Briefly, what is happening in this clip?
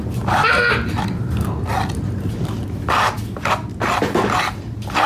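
Metal palette knife scraping acrylic paint in a string of short, irregular scrapes.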